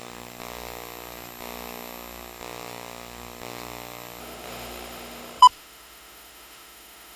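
Film countdown leader: a faint hum that pulses about once a second, then one short, loud beep, the countdown's sync pop, about five and a half seconds in as the count reaches 2, followed by dead silence.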